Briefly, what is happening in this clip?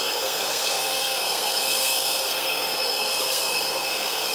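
Hilti DGH 130-22 cordless concrete grinder with a finishing pad running against a concrete wall, giving a steady, high motor whine with grinding noise.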